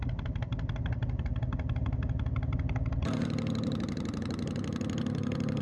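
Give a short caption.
Honda Magna V4 motorcycle engine running at road speed, with wind rushing over the microphone.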